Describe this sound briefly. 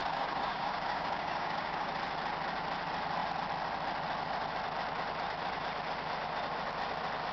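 Caterpillar 980C wheel loader's diesel engine idling steadily.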